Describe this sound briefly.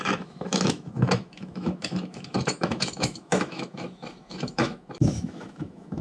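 Brass bathtub drain parts clinking and knocking as they are handled: the overflow elbow on its flexible corrugated tube is fitted against the tub wall.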